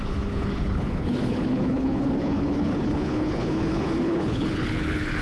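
Kawasaki Ninja H2's supercharged inline-four under hard acceleration at highway speed, with heavy wind rush. The engine note steps up about half a second in, climbs gradually as the power builds, and eases off slightly near the end.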